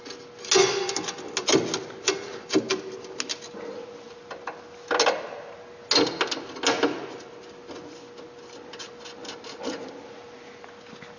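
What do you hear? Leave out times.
Sheet-metal battery covers clank into place.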